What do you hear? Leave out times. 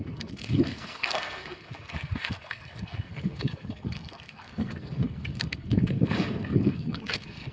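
Wind buffeting the microphone and sea water splashing against the hull of a bamboo outrigger boat, rising and falling in irregular gusts, with scattered small knocks.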